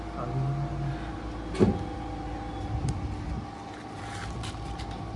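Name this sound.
mechanical drone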